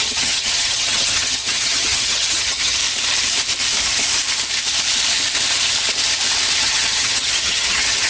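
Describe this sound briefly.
Breaded pork cutlet frying in hot oil in a skillet: a steady, even sizzle throughout.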